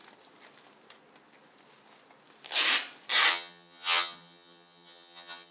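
Clear adhesive tape being pulled off its roll in three short rips in quick succession, about three seconds in.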